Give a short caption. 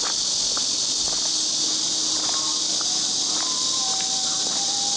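A dense insect chorus, a steady high-pitched shrill drone that does not let up. Faint short pitched calls and clicks sound now and then beneath it.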